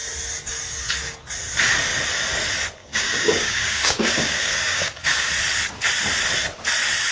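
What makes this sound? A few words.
spray paint can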